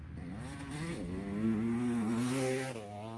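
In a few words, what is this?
dirt bike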